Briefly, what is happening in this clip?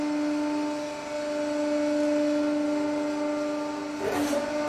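Hydraulic press running with a steady, pitched hum as its ram comes down into a steel die.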